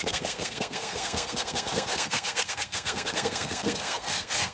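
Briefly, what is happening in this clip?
Paintbrush scrubbing oil paint onto a stretched canvas in rapid back-and-forth strokes.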